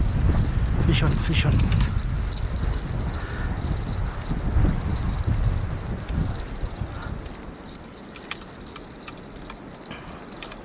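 A steady high-pitched drone of insects calling at dusk, over a low rumbling noise that fades away about seven seconds in, with a few light clicks.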